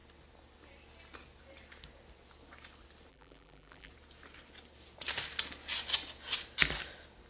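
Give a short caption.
Close-up eating sounds: quiet chewing and mouth sounds of grilled chicken eaten by hand.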